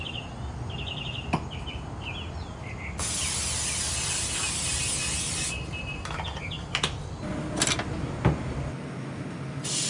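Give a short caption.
Thin-sliced beef brisket frying on a hot griddle pan.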